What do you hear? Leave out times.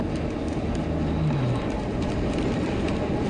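Road and tyre noise heard from inside a moving vehicle on a slushy highway, with a scatter of sharp ticks as graupel pellets strike the windshield.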